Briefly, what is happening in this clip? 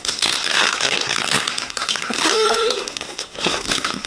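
Cardboard parcel and its packaging being cut and torn open by hand, a dense run of crackling rips and clicks.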